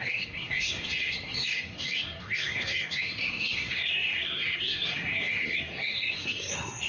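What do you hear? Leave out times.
Oriental magpie-robins (kacer) singing without pause: a rapid, varied run of sharp chirps, whistles and trills, with several songs overlapping as contest birds sing against each other.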